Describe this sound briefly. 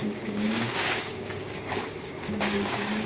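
Thin plastic shopping bag rustling and crinkling in a series of bursts as snack packets are handled and packed into it, with faint low voices in between.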